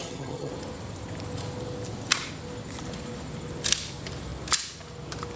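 Sharp clicks and slaps of a rifle being handled during a ceremonial rifle inspection by honor guard soldiers: six crisp strikes at uneven intervals, the loudest about four and a half seconds in.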